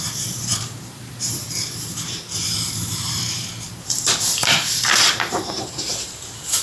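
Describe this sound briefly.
Graphite pencil scratching in short strokes on a sheet of paper, faint over a steady low hum.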